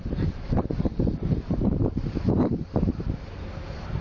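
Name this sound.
wind noise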